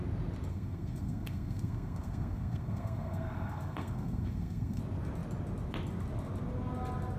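Two sharp plastic clicks about two seconds apart as cable connectors are handled, over faint rustling of cables.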